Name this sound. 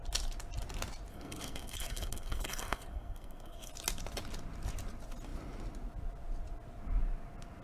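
foil wrapper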